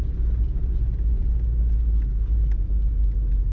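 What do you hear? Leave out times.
Car cabin noise while driving slowly on a dirt road.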